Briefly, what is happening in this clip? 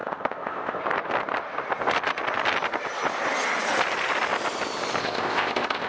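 Airbus A220-300's Pratt & Whitney PW1500G geared turbofans passing low overhead on landing approach.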